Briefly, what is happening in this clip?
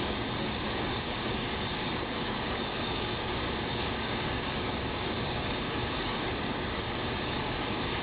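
A row of 3D snack extruders running, giving a steady machine noise with a constant high-pitched whine.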